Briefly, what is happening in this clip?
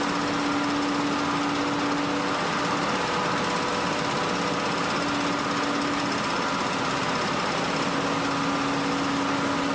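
30-ton-per-day millet milling line running: loud, steady machine noise from its motors and processing machines, with several steady hums.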